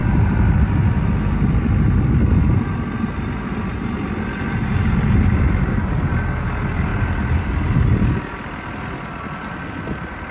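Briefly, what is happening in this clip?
Backhoe loader's diesel engine running as it drives and moves a large oak log in its front bucket.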